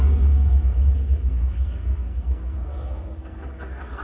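Deep rumble from a stage show's sound system, slowly fading away, with faint voices over it.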